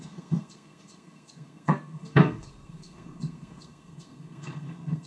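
A vanity-top backsplash piece is set down on the countertop and pressed against the wall: a few soft handling thumps, then two sharp knocks about one and a half and two seconds in, and a lighter bump near the end.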